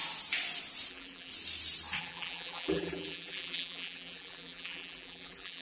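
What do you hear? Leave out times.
Water running steadily and splashing as a man rinses his hair, with a steady hiss.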